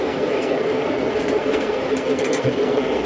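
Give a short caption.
Steady background hum of a running machine, with a few faint light clicks of wire ends and lugs being handled at the battery cell terminals.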